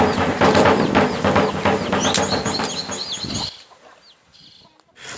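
Rapid drumming over a low steady drone fades out, with birds chirping over it about two seconds in. A moment of silence follows, then faint outdoor background with a few more chirps.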